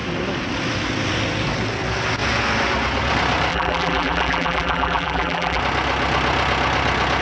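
Vehicle engines running steadily. About two and a half seconds in the sound changes to a truck's engine with a steady low hum.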